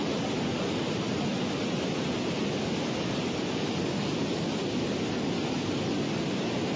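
Muddy flash-flood torrent rushing and churning through a rocky channel: a loud, steady noise of turbulent water.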